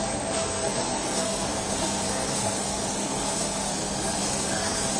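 Roller-type welding rotator (M61040) running, its drive turning a steel pipe on its rollers: a steady mechanical hum with a constant low tone and a fainter higher tone over an even hiss.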